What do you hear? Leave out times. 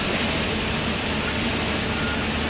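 Old hydraulic excavator's diesel engine running steadily.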